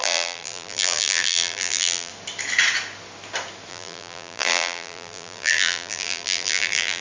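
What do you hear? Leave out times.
Raw eggs being cracked on the rim of a mixing bowl, one after another: sharp taps, with crackling of shell as each is pulled open over the bowl.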